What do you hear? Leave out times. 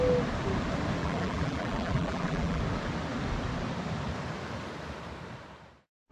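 Steady rush of a flowing mountain stream.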